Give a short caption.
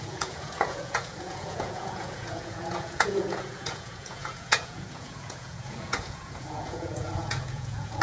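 Metal spatula stirring and scraping food in a wok, with sharp clinks against the pan at irregular intervals, over a steady sizzle of frying.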